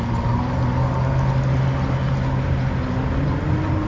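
Motorboat engine running steadily out on the water, a low hum whose pitch rises slightly about three and a half seconds in.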